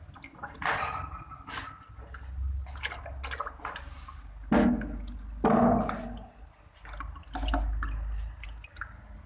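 Oil being poured from a bottle into a voltage stabilizer's transformer tank: uneven dripping and splashing, with two louder sharp sounds about four and a half and five and a half seconds in.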